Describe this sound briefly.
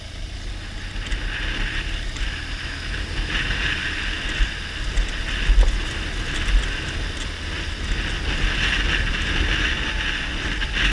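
BMW R1200GS Adventure ridden along a stony dirt track: low rumble of its flat-twin engine under wind noise on the microphone. A few sharp knocks from stones and bumps stand out.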